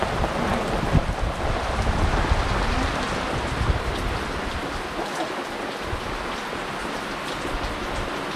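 Heavy rain falling hard, a steady, even hiss.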